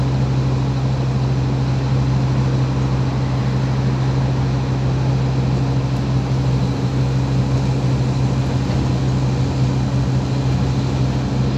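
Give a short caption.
Scania OmniCity bus's diesel engine and running gear heard from inside the saloon, a steady low drone.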